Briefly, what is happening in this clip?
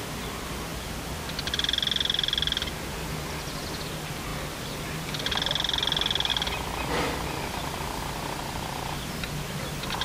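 An animal calling.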